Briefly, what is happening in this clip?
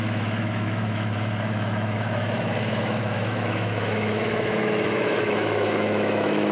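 Diesel engine of a street semi truck running hard under full load while pulling a weight sled, blowing black smoke. The engine note is loud and steady.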